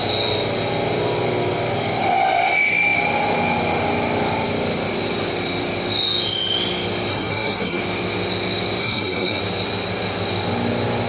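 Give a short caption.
CNC milling machine with a 3.7 kW AC spindle running a program and machining, a steady mechanical sound with several steady whining tones. About four brief, louder high-pitched flares come through it.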